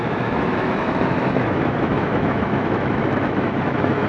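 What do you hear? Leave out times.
Motorcycle riding at road speed, heard from on the bike: the engine running under heavy wind rush, its pitch stepping and gliding up and down a few times through the bends.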